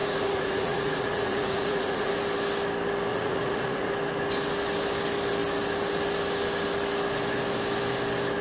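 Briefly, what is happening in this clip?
Gravity-feed paint spray gun hissing steadily as paint is laid on a car body.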